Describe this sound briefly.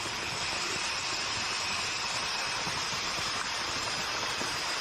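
Water gushing steadily from the outlet pipes of a model hydro dam and splashing onto a spinning paddle-wheel turbine, a constant rush.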